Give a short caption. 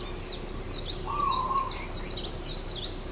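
Many small birds chirping in quick short calls.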